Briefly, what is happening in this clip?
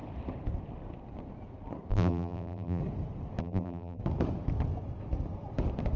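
Fireworks display: aerial shells bursting one after another over a continuous rumble of booms.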